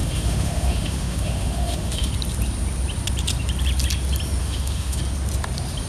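Knife peeling the papery skin off a red onion: faint, scattered light clicks and scrapes over a steady low rumble.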